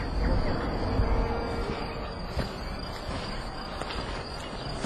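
Outdoor ambience of crickets chirping steadily in the open, with a low rumble in the first second or so.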